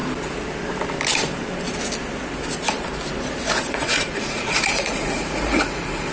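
Cardboard toothpaste box with a corrugated inner sleeve being opened by hand and the tube slid out: a handful of short, sharp crackles and taps of the cardboard, the loudest about four and a half seconds in.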